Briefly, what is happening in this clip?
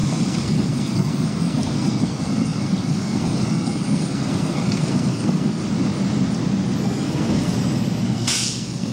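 Muni streetcars (Boeing light-rail cars and a PCC car) running past at street level: a steady low rumble.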